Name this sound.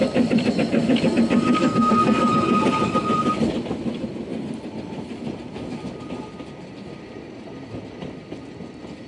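steam locomotive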